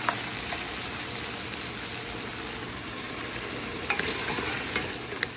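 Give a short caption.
Food frying and sizzling steadily in hot oil in a pan.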